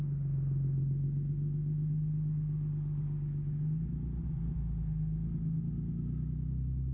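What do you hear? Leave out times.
Nissan 350Z's 3.5-litre V6 heard at the tailpipe through an exhaust with test pipes in place of the catalytic converters, nearly straight-piped and much louder.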